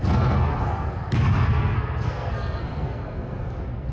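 Basketball bouncing on a gym's hardwood court: two thuds about a second apart, each trailing off in echo.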